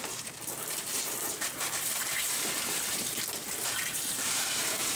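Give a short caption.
Water from a garden hose spraying and splashing over engine-bay parts while they are scrubbed with a brush: a steady hiss with irregular scratchy strokes.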